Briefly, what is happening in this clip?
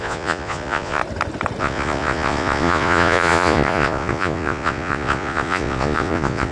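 Kathiyawadi horse's hooves clip-clopping on a paved road in a quick, even rhythm as it is ridden.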